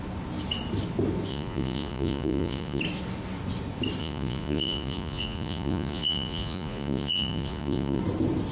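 Dry-erase marker writing on a whiteboard: a string of short, high squeaks and scratchy strokes as the words are written out.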